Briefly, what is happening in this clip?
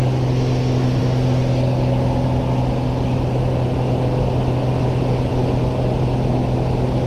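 Single-engine light aircraft's piston engine and propeller running at steady high power, heard from inside the cabin, as the plane climbs out after takeoff: a loud, even drone with a deep hum.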